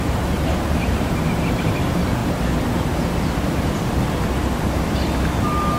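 Outdoor marsh ambience: a steady low rumble with faint, scattered bird chirps over it. Near the end a thin, steady high tone begins and holds.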